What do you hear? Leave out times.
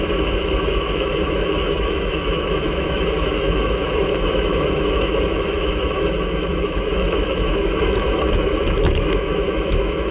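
Steady wind and road rumble picked up by an action camera on the handlebars of a moving road bike.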